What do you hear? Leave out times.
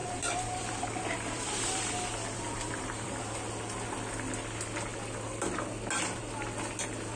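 Curry bubbling as it simmers in an aluminium pan, with a spatula and spoon stirring it and clicking against the pan several times.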